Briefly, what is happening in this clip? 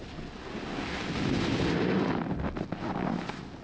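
A soaked sponge squeezed by hand.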